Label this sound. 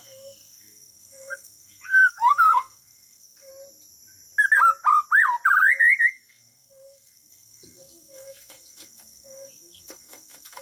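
shama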